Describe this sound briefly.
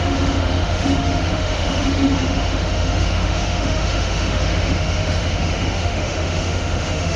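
Two Class 66 diesel-electric locomotives, each with an EMD two-stroke V12, hauling a freight train past.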